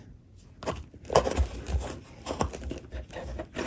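Paper cash envelopes rustling and flicking as fingers leaf through a tightly packed box of them and pull one out: irregular soft rustles and scrapes, busier from about a second in.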